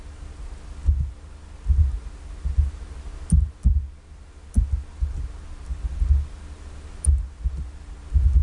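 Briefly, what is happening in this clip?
Slow, irregular computer keyboard keystrokes, heard mostly as dull low thuds with a few sharper clicks, over a faint steady hum.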